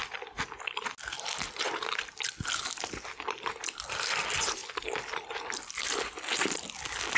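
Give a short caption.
Close-miked eating sounds of saucy seafood boil being bitten and chewed: irregular wet crunches and mouth clicks.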